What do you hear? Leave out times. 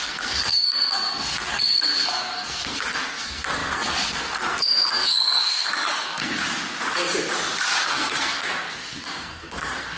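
Table tennis rallies: the ball clicking off the bats and bouncing on the JOOLA table in quick back-and-forth runs, with short pauses between points.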